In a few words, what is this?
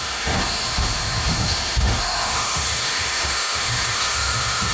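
hair clippers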